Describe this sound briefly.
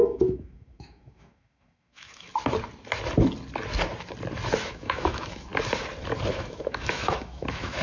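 A bare hand mixing and squeezing a damp pakora mixture of shredded vegetables, flour and spices in a plastic bowl: a steady, irregular run of squishing and crunching.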